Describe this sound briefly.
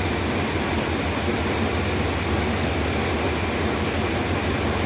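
Diesel locomotive D.4512 at the head of a freight train.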